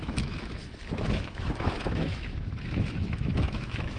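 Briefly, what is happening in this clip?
Mountain bike descending a dirt forest trail at speed: tyres rolling over dirt and roots and the bike clattering over bumps, with many short knocks, under heavy wind noise on the microphone.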